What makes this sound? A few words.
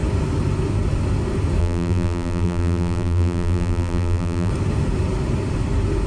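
background noise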